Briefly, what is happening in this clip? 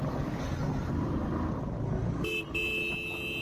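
Vehicle horns honking over the running single-cylinder engine of a Royal Enfield Bullet motorcycle on the move.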